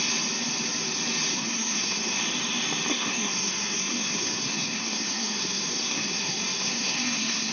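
Steady hiss of air flowing through a premature baby's breathing-support circuit.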